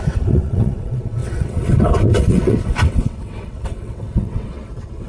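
Caulking gun being worked while glue is laid along a tub seam: a few sharp clicks and scratchy rustling, busiest about one and a half to two and a half seconds in.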